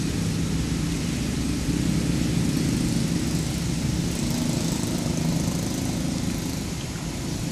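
Steady low hum of an engine running, with no change in pitch or level.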